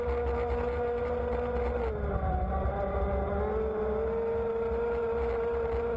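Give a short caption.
Radio-controlled model powerboat's engine running at high revs, heard from a camera on the boat's deck, with water and wind noise.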